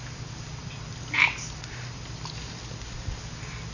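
Raccoon giving one short, high call about one and a half seconds in, over a steady low hum.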